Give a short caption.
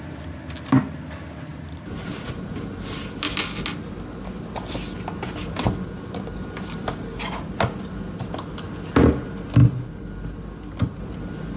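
Scattered clicks, knocks and light clinks of things being handled on a tabletop: a lunch bag and a ceramic dish with a fork.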